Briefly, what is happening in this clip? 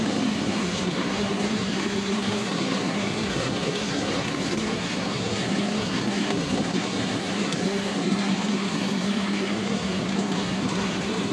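John Deere 2038R compact tractor's three-cylinder diesel running steadily under load, driving a rotary cutter that is chopping down dry corn stalks.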